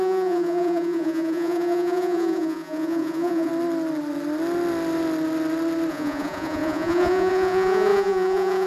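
Brushless motors and propellers of a ZMR250 racing quadcopter whining in flight, heard close from the camera mounted on the frame. The single steady pitch dips and rises with the throttle, climbing again about seven and a half seconds in.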